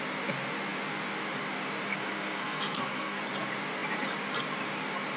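A few scattered taps on computer keyboard keys and mouse clicks, some in quick pairs, over a steady background hiss.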